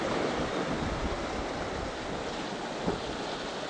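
Sea surf washing and splashing over the rocks of a rocky shoreline, a steady rush, with some wind rumbling on the microphone.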